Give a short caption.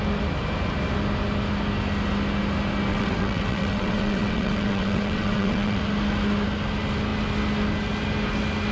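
Claas Lexion combine harvester running steadily under load while cutting wheat: a continuous engine and machinery drone.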